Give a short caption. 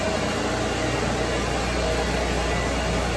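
Kellenberger Kel-Varia UR 175 x 1000 CNC universal cylindrical grinder running a multi-plunge grind cycle dry: a steady machine hum with a steady mid-pitched whine. Its coolant pump motor runs along with it, though there is no coolant in the machine.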